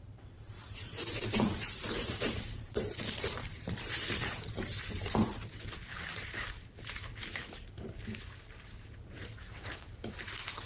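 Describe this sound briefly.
Hands kneading and stretching white slime mixed with small foam beads: sticky squelching with dense crackling and crunching of the beads.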